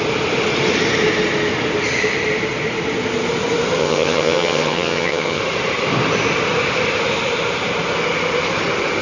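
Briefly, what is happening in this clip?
Electric go-karts running around an indoor track, their motors whining with a pitch that rises and falls as they speed up and slow down.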